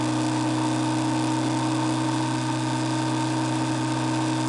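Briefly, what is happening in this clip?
Motorcycle cruising at steady highway speed, heard from a camera mounted on the bike: a steady engine drone and whine with wind rush.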